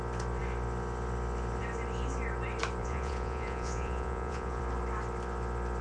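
Steady electrical hum with many overtones, over faint rustling and one small sharp click about two and a half seconds in as a playing card is handled.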